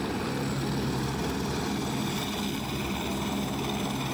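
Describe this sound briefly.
Two Eurocopter AS350 B3 helicopters running on the ground with main rotors turning, a loud steady turbine and rotor sound as they ready for takeoff.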